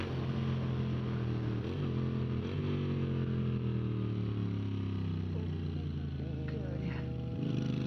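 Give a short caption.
Moto Guzzi V7 Stone's air-cooled V-twin on track, revving hard through several upshifts, each marked by a brief break.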